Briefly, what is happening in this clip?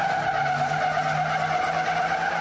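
Two Ford pickup trucks pulling against each other in a tug-of-war. Their tires spin and squeal steadily on the pavement over the engines running at high revs.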